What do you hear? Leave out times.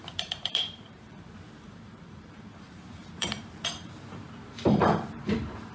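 Kitchen ware clinking and knocking on the counter.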